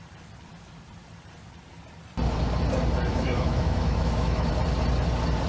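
Boat engine running with a steady low hum; about two seconds in it abruptly becomes much louder and fuller, with rushing noise over the engine hum.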